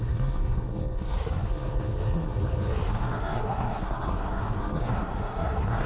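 An airliner's engines running as it passes, a broad rushing noise that builds through the middle and later part, with a faint high whine. Heavy wind buffeting rumbles on the microphone underneath.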